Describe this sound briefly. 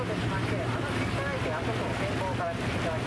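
A sightseeing cruise boat's engine running with a steady low drone, under wind noise on the microphone.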